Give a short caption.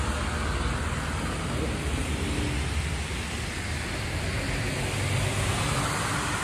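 Road traffic on a slushy, snow-covered city street.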